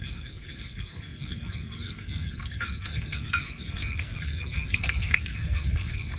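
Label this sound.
frogs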